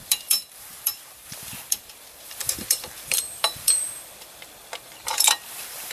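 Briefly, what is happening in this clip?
Steel drum brake shoe, return springs and hardware being handled and fitted against the backing plate: irregular metallic clicks and clinks, a couple ringing briefly.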